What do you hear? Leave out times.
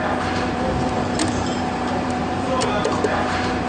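Light metallic clicks and taps as a metal cylinder head gasket is handled and set down on the engine block, lined up over its locating sleeves.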